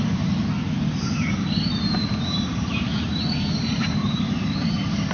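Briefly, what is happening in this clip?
Birds calling.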